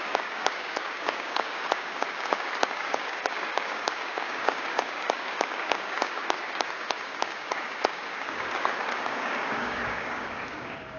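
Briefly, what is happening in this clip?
Audience applauding.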